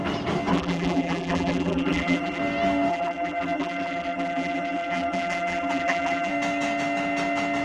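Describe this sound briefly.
Darjeeling Himalayan Railway B-class coal-fired steam locomotive pulling away.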